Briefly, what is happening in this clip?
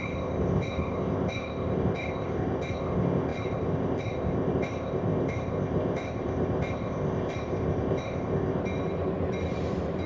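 Diesel locomotive train running steadily.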